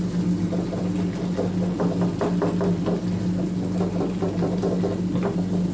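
Wooden spatula mashing and stirring soft cooked tomatoes in a non-stick pan: irregular wet squelches and scrapes, several a second, over a steady low hum.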